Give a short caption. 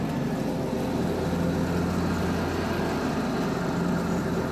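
John Deere 445 garden tractor's engine running steadily under load while its mower deck cuts wet, tall grass.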